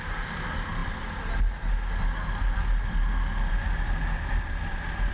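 Motorcycle running at riding speed, with wind rumbling on the microphone.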